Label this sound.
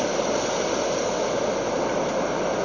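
storm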